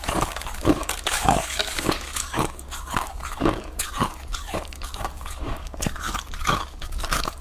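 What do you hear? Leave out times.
Close-miked mouth sounds of freezer frost being bitten and chewed.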